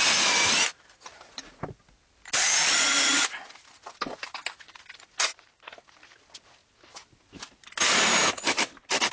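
Cordless drill boring pilot holes in timber: three runs of about a second each with a steady motor whine. Near the end come several quick, short trigger bursts.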